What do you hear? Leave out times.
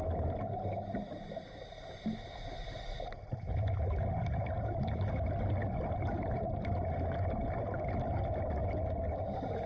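Underwater sound through a camera's waterproof housing: scuba regulator breathing over a steady low rumble.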